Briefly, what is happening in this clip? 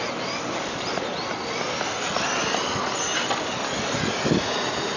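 Radio-controlled race cars' motors whining high, the pitch rising and falling over and over as the cars accelerate and brake around the track.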